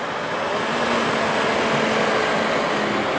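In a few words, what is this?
tram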